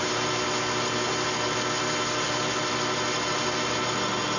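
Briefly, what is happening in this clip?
Metal lathe running with a steady whine from its spindle drive, while a carbide-insert turning tool chamfers the edge of a spinning steel part.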